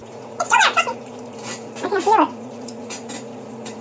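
Two short high vocal calls, each curving down in pitch, about a second apart, over a steady low electrical hum.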